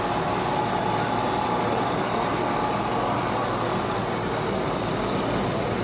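An engine running steadily at idle.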